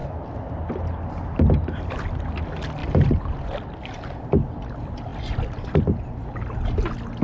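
Knocks and bumps in a plastic Perception fishing kayak, about one every second and a half, over a steady low rumble.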